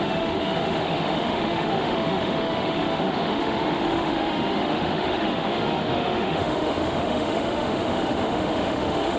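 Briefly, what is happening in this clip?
Tractor-driven paddy thresher running steadily under load: a Mahindra tractor engine turning the threshing drum through its PTO shaft while paddy is fed in, a continuous machine drone with the sounds of the drum and the threshing mixed in.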